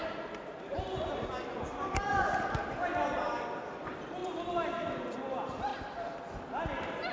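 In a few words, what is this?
boxing match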